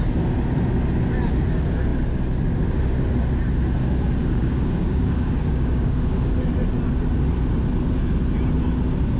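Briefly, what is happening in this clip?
Steady drone of a high-wing single-engine light airplane's engine and propeller, heard from inside the cabin in level flight, with wind noise on the microphone.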